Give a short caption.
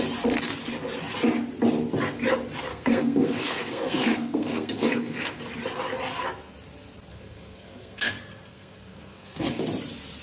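Wooden spatula scraping and stirring boiled egg pieces through spice masala in a non-stick frying pan, with the oil sizzling on a low flame. The strokes come in irregular bursts.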